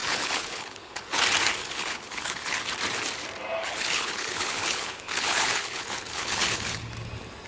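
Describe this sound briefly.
Thin plastic bag crinkling and rustling in irregular bursts as a hand opens it and handles the wrapped toilet paper rolls inside.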